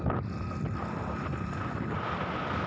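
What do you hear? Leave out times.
Motorcycle running steadily at road speed, with wind rushing over the microphone and a thin steady whine.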